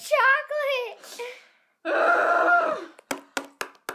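Young girls' wordless, high-pitched vocalizing: a rising and falling run of sound, then a held note about two seconds in. This is followed by several quick sharp taps near the end.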